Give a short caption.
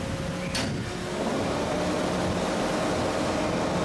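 Steady engine and machinery hum with a constant tone, mixed with wind on the microphone and the sea washing against the hull.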